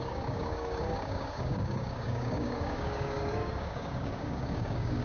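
Concrete mixer truck's diesel engine running steadily as the truck drives slowly, a low rumbling engine note.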